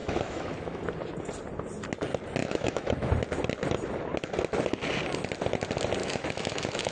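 Many fireworks and firecrackers going off at once: a dense, irregular run of sharp cracks and bangs.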